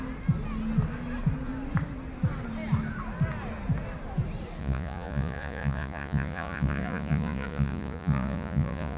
Penglai Park, Huangpu District - Walking through the park
Walking through the park, Binaural recording, Zoom H6+ Soundman OKM II
Shanghai, China, 26 November, 16:47